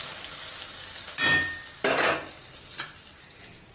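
Hot, freshly fried cashews tipped into simmering carrot kheer in a metal kadai: a sizzle that fades over the first half-second or so. Then a metal spoon stirs the kheer and clanks against the pan, sharply about one and a half seconds in and again at two seconds, with lighter knocks after.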